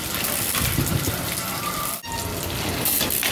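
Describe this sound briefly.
Steady rushing, hissing background noise with a few sharp knocks, typical of a street-trials bicycle's tyres and frame hitting concrete.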